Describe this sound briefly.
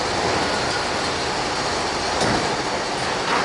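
Steady rushing noise of a tank-truck loading rack at work.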